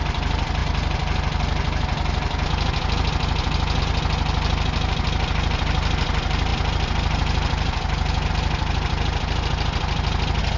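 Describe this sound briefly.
The air-cooled flat-four engine of a freshly restored, zero-mile 1965 Volkswagen Beetle idling steadily.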